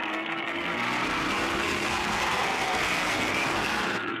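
Small home-built buggy's engine revving hard as it pulls away, with a loud rushing noise over it that drops away about four seconds in.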